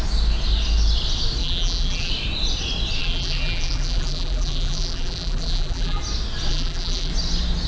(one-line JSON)
{"title": "Berlin Bürknerstr., backyard window - quiet spring ambience", "date": "2020-05-15 13:30:00", "description": "quite spring ambience in backyard, black cap (Möcnchsgrasmücke) and other birds\n(Raspberry PI Zero / IQAudioZero / Primo EM172)", "latitude": "52.49", "longitude": "13.42", "altitude": "45", "timezone": "Europe/Berlin"}